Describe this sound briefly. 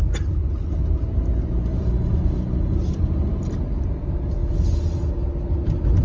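Steady low rumble of a car driving on the open road, heard from inside the cabin: tyre and engine noise, with a few faint brief ticks.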